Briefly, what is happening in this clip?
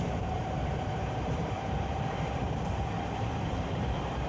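JR West 223 series 5500-subseries electric train with Mitsubishi traction equipment running, heard from inside the car: a steady low rumble of wheels on track, with a faint motor whine slowly rising in pitch as the train picks up speed.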